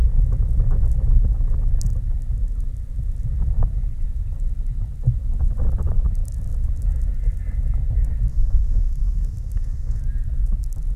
Antalgė, Lithuania, sculpture Time
Open air sculpture park in Antalge village. There is a large exposition of metal sculptures and instaliations. Now you can visit and listen art. Multichannel recording using geophone, contact mics, hydrophone and electromagnetic antenna Priezor